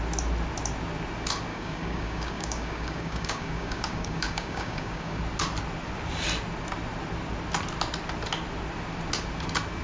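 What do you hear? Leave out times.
Computer keyboard keystrokes: single clicks at irregular intervals.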